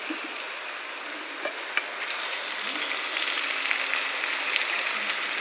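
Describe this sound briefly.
Shredded vegetables and meat sizzling as they fry in a hot skillet, a steady hiss, with a few knocks of a utensil stirring through them.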